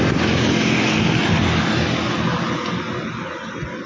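Road noise from a vehicle passing close by, loud at first and fading away over the second half.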